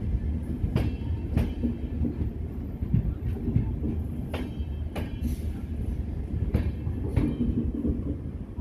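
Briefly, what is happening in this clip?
Express train coaches rolling slowly past a platform as the train departs, wheels clicking over rail joints above a steady rumble.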